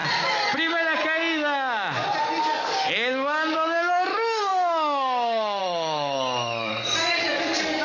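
A man's voice calling out in long, drawn-out tones that swoop up and down, ending in one long falling call; it is the announcer proclaiming the winners of the fall.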